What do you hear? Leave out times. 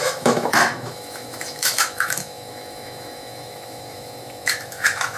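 An egg knocked against the rim of a plastic mixing bowl and its shell cracked open.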